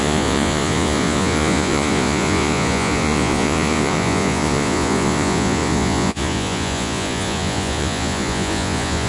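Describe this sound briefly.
Steady rush of a river in full flow pouring over a weir and waterfall into white-water rapids.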